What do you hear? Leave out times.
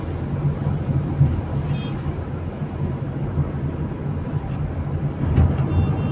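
Steady engine and road noise inside a Tata Punch's cabin while it cruises on a highway, with a low hum.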